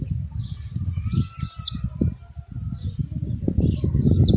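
Small birds chirping, a scatter of short high calls over a louder low rumbling noise.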